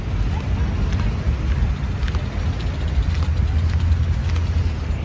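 City street traffic: a steady low rumble of passing motor vehicles.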